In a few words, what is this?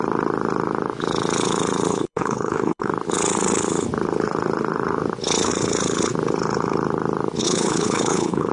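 cat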